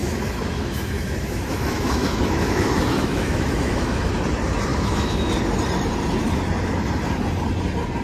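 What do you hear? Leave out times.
Union Pacific freight train cars (hoppers and tank cars) rolling past at a grade crossing: a steady rumble of steel wheels on rail, with repeated clicks as the wheels cross the rail joints.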